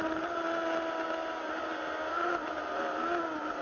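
Superstock racing motorcycle engine running at high revs in one steady, nearly unchanging note.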